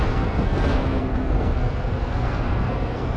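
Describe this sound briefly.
Vehicle driving along a dirt road: steady road and tyre noise with wind buffeting the microphone.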